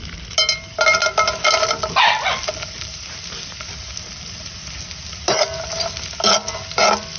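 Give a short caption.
Dried anchovies sizzling as they fry in hot oil in a wok, with a metal spatula scraping and clinking against the pan again and again as they are stirred.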